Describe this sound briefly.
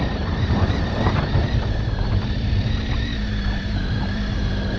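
Triumph Tiger XC's three-cylinder engine running steadily as the motorcycle rides a dirt track, with wind rushing over the microphone.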